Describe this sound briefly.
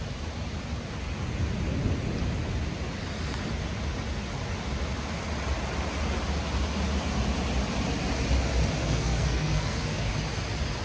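Thunder rumbling low under steady rain.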